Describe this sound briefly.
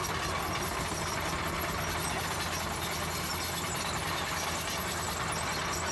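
Heavy diesel bulldozer engine running steadily under work.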